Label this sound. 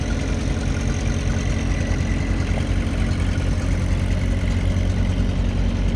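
tractor engine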